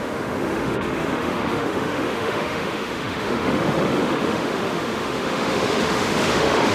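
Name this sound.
sea waves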